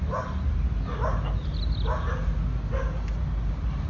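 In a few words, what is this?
animal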